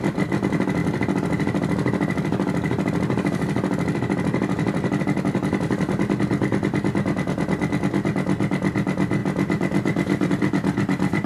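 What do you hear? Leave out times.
Artificial engine sound played through a bookshelf speaker, made by function generators in sweep mode driving a small amplifier.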